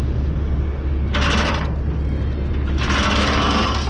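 Steel transport chain rattling and clanking against the roller's steel frame as it is handled for chaining down, in two bursts, one about one and a half seconds in and a longer one from about three seconds in, over a steady low engine hum.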